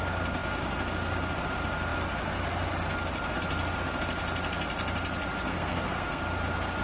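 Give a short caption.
Heavy diesel road-paving machinery running steadily at a constant speed, with a steady high-pitched whine over the low engine rumble.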